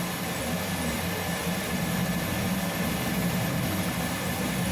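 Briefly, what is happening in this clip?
Up! Mini 3D printer printing: its stepper motors buzz in short, shifting moves as the print head lays down a part, over the steady hiss of its cooling fan.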